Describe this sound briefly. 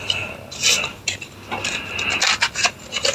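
Cardboard matchbox handled and slid across a laminate floor: short, irregular scrapes and clicks.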